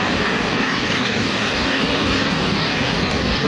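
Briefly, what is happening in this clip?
Freight train of flat wagons rolling past at speed.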